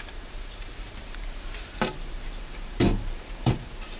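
Wooden strips of poplar and alder knocking against each other as they are handled: three short knocks, the loudest about three seconds in.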